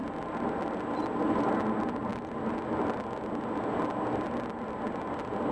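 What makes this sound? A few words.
road noise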